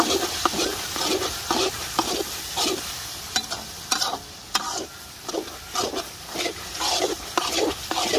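A spoon stirring and scraping chicken pieces through a thick, sizzling masala in a pan, with repeated strokes about two a second. The strokes thin out in the middle and pick up again near the end. Only a little water is in the pan, to keep the masala from sticking.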